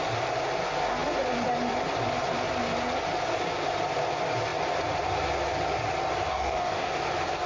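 Electric blender running steadily as it blends tomatoes and chillies with water, then switched off abruptly near the end.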